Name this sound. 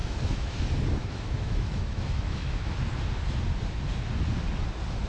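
subway train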